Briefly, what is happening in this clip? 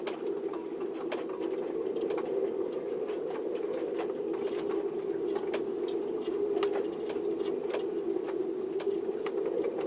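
Storm noise inside a sailboat's cabin.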